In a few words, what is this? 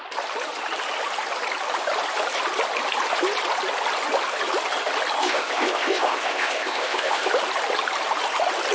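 running water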